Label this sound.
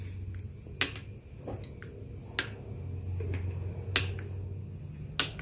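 spoon and bowl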